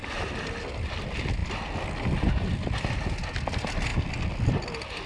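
Wind buffeting the microphone, with a low rumble and a few light clicks, as a mountain bike rides a dirt trail.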